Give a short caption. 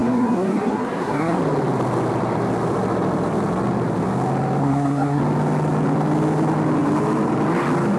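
Fuel-injected V8 of a Top Comp altered drag car, with eight velocity stacks, running loudly and steadily.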